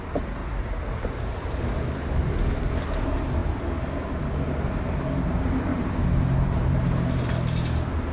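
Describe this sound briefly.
Road traffic noise with a steady low rumble, heard from a moving bicycle.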